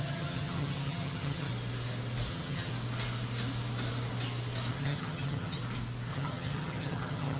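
Metal spatula scraping and clicking against a hot griddle as food is worked, over a steady low hum.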